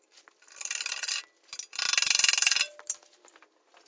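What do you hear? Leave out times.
Light metallic clinks and rattles from a steel electrical box being worked off a bandsaw's steel frame.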